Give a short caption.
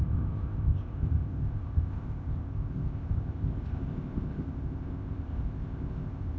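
Steady low rumble of a moving vehicle's engine and tyre noise, heard from inside the cabin.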